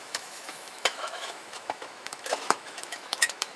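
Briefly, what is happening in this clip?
Scattered clinks, taps and knocks of camp cookware and utensils being handled, with a few short scraping sounds between them.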